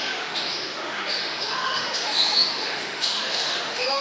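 Basketball game play on a hardwood gym court: a ball being dribbled and sneakers squeaking in short high chirps, over a murmur of crowd and player voices in the hall.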